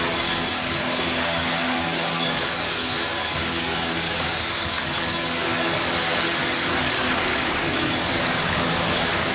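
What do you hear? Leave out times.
HK450GT Pro 450-size flybarless electric RC helicopter hovering: a steady high-pitched whine from its brushless motor and gears over the whoosh of the spinning rotor blades, holding an even level throughout.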